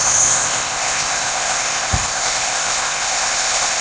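Steady rain falling, an even hiss with no change in level. A short, high rising chirp sounds about half a second in.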